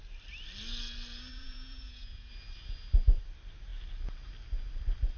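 Electric motor of a ParkZone Sport Cub RC plane spinning up with a rising whine, then holding a steady high whine before fading. Low thumps of wind buffeting the microphone follow.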